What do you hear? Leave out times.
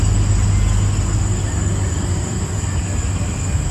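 Evening countryside ambience: a steady high-pitched insect chorus, with scattered short bird chirps and a low rumble underneath.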